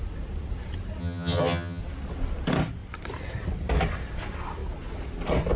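Cruise-ship cabin balcony door being tugged at: several separate clunks and knocks from the handle and latch, about a second apart, the loudest about three seconds in. The door stays shut because it is being pulled when it opens by pushing outward.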